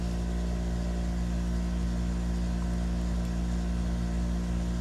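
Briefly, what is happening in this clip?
Steady low machine hum made of several fixed tones, with a few faint clicks of metal parts being handled.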